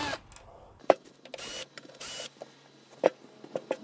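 Cordless drill with a Torx bit running at a steady speed, backing out an inverter cover screw, then stopping about a third of a second in. After it come a few sharp knocks as the metal inverter case is handled and turned over, the loudest a little past three seconds, and two brief whirs near the middle.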